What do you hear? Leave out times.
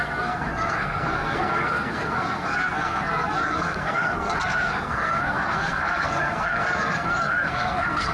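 A huge flock of snow geese on the water calling all together: a steady chorus of countless overlapping honks.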